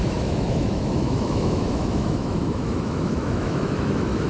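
Steady wind rumble on the microphone over the wash of surf breaking on the beach.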